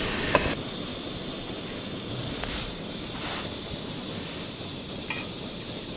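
Small canister gas stove burning with a steady hiss under a pot of water, with a few faint clicks.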